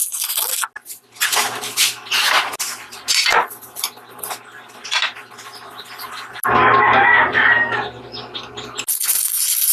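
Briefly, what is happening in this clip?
Stick (shielded metal arc) welding on steel: the arc sizzles in several short tack bursts with sharp clicks at strikes.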